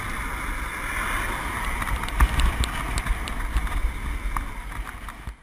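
Steady rushing wind and road noise on a bike-mounted camera's microphone while riding, with low rumble and a few light clicks. It tapers off and cuts out near the end.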